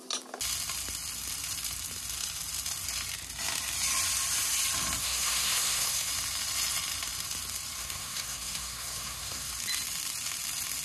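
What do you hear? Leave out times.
Food sizzling as it fries in a hot pan, spliced from several clips.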